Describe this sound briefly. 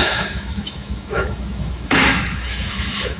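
Metal spoon clinking and scraping against a plate of rice during a meal.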